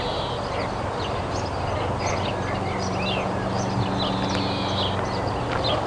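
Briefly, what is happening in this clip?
Birds chirping outdoors: many short, scattered high chirps and little whistles.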